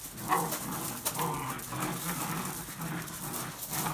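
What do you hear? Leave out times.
A litter of Dutch Shepherd puppies growling and yipping as they tug and fight over a rope toy.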